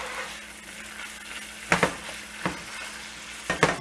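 Browned ground beef sizzling quietly in a skillet while a silicone spatula scrapes and knocks against the pan: single sharp knocks about two seconds in and a little later, then a quick cluster of knocks near the end.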